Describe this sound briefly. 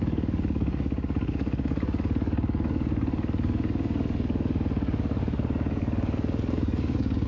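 Yamaha WR450F dirt bike's single-cylinder four-stroke engine running as the bike rides along a dirt track, heard from on the bike.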